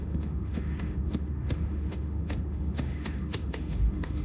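Gloved hands pressing and shaping a stiff, dense paste: irregular light clicks and rustles of the gloves against the paste.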